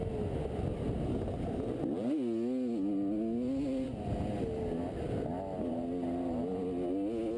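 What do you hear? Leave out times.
1989 Honda CR250R's single-cylinder two-stroke engine being ridden hard on a motocross track, heard from on the bike: its pitch climbs and drops again and again as the rider works the throttle and gears.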